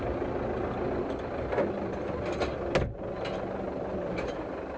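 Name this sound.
tractor engine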